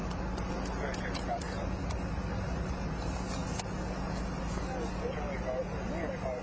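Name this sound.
background noise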